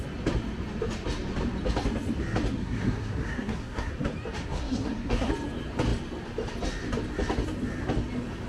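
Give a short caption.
Two Indian Railways passenger trains running side by side at speed on adjacent tracks. Their wheels make a steady, loud rumble and rattle on the rails, with frequent clickety-clack knocks, heard from the open door of the moving coach.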